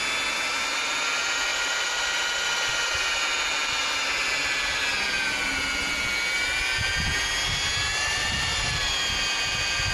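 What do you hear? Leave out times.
Small electric polisher spinning against a plastic headlight lens.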